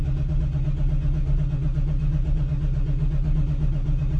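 1996 Pontiac Trans Am's LT1 V8 being cranked over by its starter in freezing cold, turning steadily without catching, on a temporary battery and fuel several years old.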